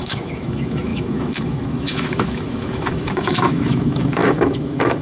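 Scattered clicks and knocks of a knife and pliers working a skinned catfish on a plastic cooler lid as its fins are cut off. The loudest knock comes about three-quarters of the way through.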